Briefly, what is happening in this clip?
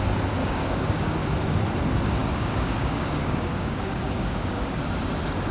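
Steady outdoor urban background noise: a low rumble under an even hiss, with no single distinct event.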